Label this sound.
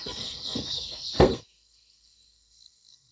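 chicken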